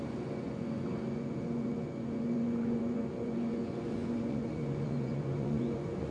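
Ocean ambience: a low, steady drone of several held tones over a soft wash of sea noise. A lower tone joins about four and a half seconds in.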